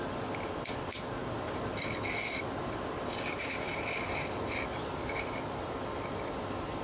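Two sharp clicks about a second in, then light scraping and rubbing as a small metal Finisar SFP fiber-optic transceiver module is handled and slid around by hand under a microscope.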